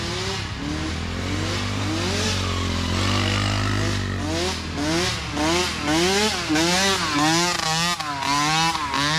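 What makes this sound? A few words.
ATV engine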